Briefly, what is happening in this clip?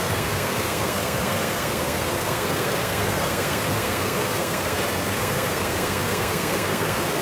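Steady rush of a rocky forest stream pouring over small cascades.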